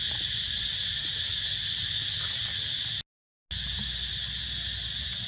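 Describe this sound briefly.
Steady, high-pitched chorus of insects droning without a break.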